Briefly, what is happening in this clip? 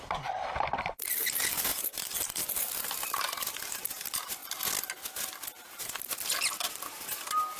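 Mounting bolts of a Rover SD1's fuel tank being undone with a socket wrench: a long run of rapid metallic clicks.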